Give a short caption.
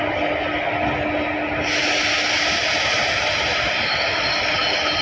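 Train rolling slowly on rails, a steady rumble and hiss.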